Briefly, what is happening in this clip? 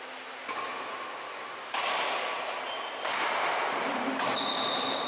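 Badminton rackets striking a shuttlecock in a fast doubles rally.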